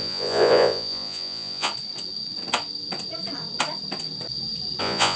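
A steady high-pitched insect trill runs throughout, with four sharp clacks of cookware being picked up and set down.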